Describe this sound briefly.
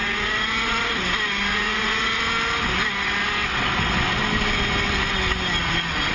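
Tony Kart KZ125 shifter kart's 125cc two-stroke engine at racing speed, heard on board, its note climbing and dropping back again and again through a lap of corners and straights.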